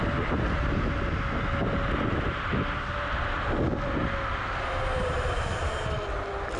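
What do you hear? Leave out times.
Wolf Warrior electric scooter's dual electric motors whining at speed, the pitch creeping up slightly.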